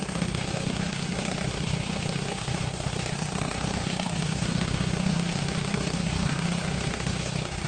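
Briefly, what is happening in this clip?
Old flathead Honda 2.2 hp single-cylinder engine running at a steady speed, belt-driving a marine 24-volt alternator under light load.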